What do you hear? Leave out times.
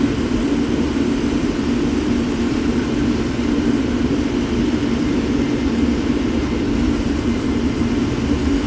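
BS3 state-transport bus's diesel engine running steadily at highway cruising speed, heard from inside the bus's cabin with road noise.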